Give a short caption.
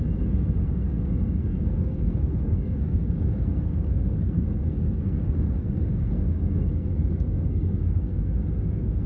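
Airbus A320's jet engines spooling up to takeoff thrust, heard inside the cabin.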